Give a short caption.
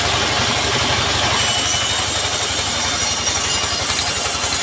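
Engine-driven band sawmill running steadily while its blade rips a log lengthwise into slabs.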